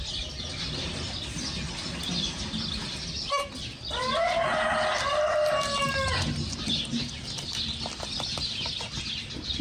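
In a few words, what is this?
rooster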